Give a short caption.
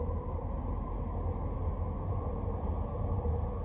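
Vancouver SkyTrain linear-induction-motor train running along the guideway, heard from inside the front car: a steady rumble of the car in motion.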